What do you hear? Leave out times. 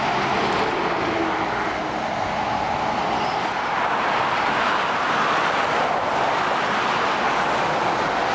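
Steady traffic on a main road.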